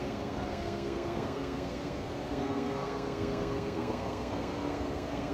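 An indoor fountain's rows of arcing water jets splashing steadily onto its stepped basin, an even hiss that does not change.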